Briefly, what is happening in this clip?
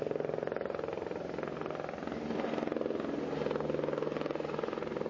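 A firefighting helicopter flying low overhead, its rotor beating steadily.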